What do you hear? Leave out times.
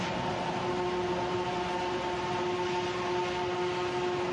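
Twin-shaft shredder and its chain feed conveyor running while it chops forage grass: a loud, steady mechanical rumble and rattle.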